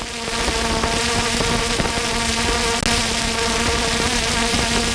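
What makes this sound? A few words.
drone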